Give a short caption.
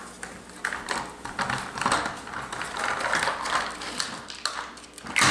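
Plastic dog puzzle toy pieces clicking and clattering on a hard floor as two bull terriers nose at the sliding covers to get the treats. The knocks come irregularly.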